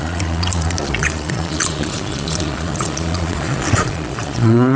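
Eating by hand from steel plates: fingers mixing rice and curry, and chewing with small wet clicks, over a steady low hum. A brief voiced murmur comes about four and a half seconds in.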